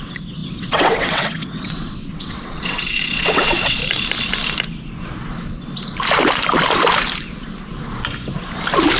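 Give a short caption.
Hooked smallmouth bass thrashing at the surface beside a canoe, the water splashing and sloshing in irregular bursts.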